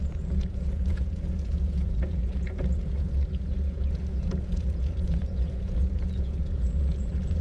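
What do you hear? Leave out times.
Heavy, steady wind rumble on the microphone while moving along a road, with faint clicks and rattles over it.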